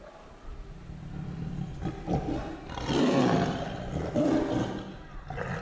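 Lions roaring, low and rumbling, loudest from about two to five seconds in.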